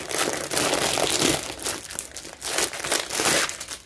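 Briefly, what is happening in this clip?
Plastic packaging being handled and torn open: a plastic mailer bag rustling.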